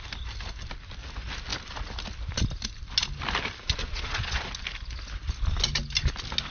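Collapsible fishing keep net being handled and folded, its metal hoops clinking and knocking together and the mesh rustling, in irregular clusters of clicks.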